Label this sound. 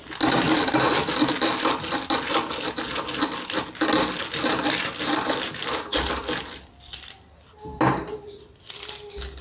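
paper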